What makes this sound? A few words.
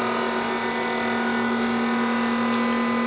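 grinder motor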